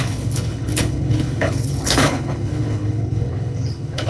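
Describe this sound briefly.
Steel wire clicking and rattling as it is snipped with cutters and handled.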